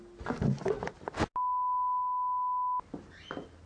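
A single steady, pure beep tone about a second and a half long, cutting in and out abruptly around the middle, with all other sound silenced under it, as in an edited-in bleep. Short rustles and knocks of handling come before it.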